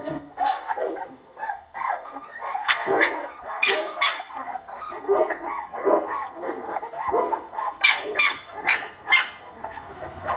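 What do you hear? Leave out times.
A litter of two-week-old hovawart puppies crying almost without a break: many short, high, overlapping squeaks and whines.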